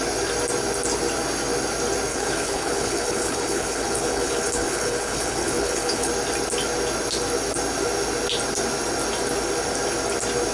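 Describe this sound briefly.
Thin stream of water from a bathroom faucet running steadily into the sink, as a cat drinks from the stream.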